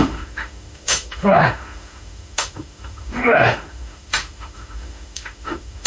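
Mostly quiet, with two short wordless murmurs from a man and a few sharp, light clicks and taps as a plastic drain pan is handled under the engine.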